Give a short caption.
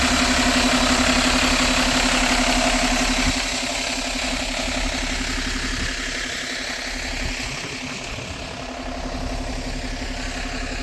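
A vehicle engine running steadily, with a constant hum over a noisy rumble.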